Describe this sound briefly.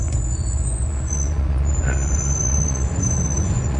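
Steady low rumble of vehicle engines idling, with short, thin, high whistling tones coming and going over it.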